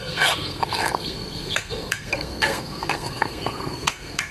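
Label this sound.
knife chopping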